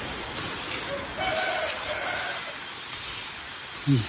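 A single distant bird call, lasting about a second, over a steady high-pitched insect drone. Near the end comes a brief, louder, low sound that rises in pitch.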